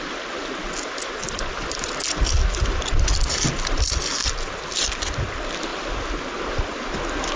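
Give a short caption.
Cutting and peeling a red onion by hand on a wooden board.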